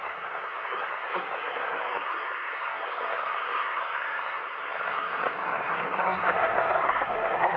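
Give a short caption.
An old-time radio hissing and crackling with static while being tuned, with whistling squeals sweeping up and down and fragments of voices. All of it comes through a narrow, tinny band.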